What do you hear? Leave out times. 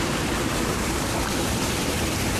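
Lakeshore ambience.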